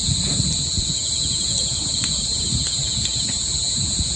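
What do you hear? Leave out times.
A steady, continuous chorus of night insects singing, with a few faint, sharp pops and crackles from burning firewood scattered through it.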